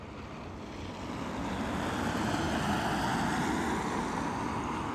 Sound effects > Vehicles
The sound of a car/cars passing. Recorded in Tampere on iPhone 14 with the Voice Memos app. The purpose of recording was to gather data from vehicles passing by for a binary sound classifier.